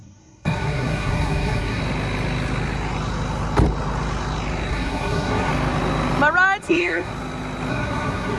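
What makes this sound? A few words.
tractor engine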